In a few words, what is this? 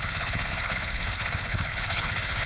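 tractor engine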